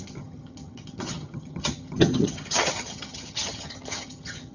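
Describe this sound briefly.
Hands handling trading cards and tearing open a foil card pack.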